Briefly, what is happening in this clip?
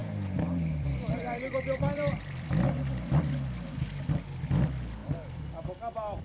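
Race-prepared classic VW Beetle hillclimb car braking into a hairpin: engine pitch falls again and again, broken by short sharp throttle blips on the downshifts.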